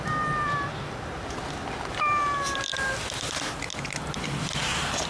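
A cat meowing twice, two short calls falling slightly in pitch, the second longer. Afterwards comes a quick run of sharp clicks, like cats crunching dry kibble.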